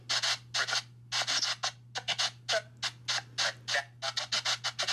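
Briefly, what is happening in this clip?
SBX12 spirit box app on a phone sweeping through radio frequencies.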